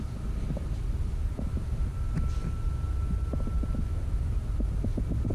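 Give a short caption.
Handling noise on a GoPro action camera's microphone as it is picked up and turned.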